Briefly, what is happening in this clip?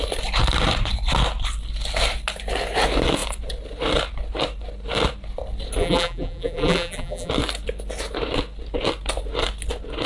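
Crushed ice being chewed close to the microphone: a dense, irregular run of crisp crunches and cracks.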